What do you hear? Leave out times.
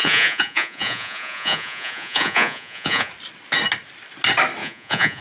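Plates and a metal pan clinking and clattering as they are washed by hand in plastic basins of water, with rubbing and splashing between the knocks.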